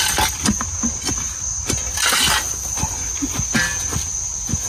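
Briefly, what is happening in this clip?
Metal shovel blade scraping and scooping loose clay dirt into a post hole, irregular scrapes and knocks.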